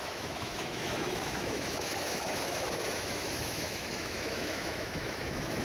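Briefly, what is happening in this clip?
Sea surf washing against shoreline rocks, with wind buffeting the microphone.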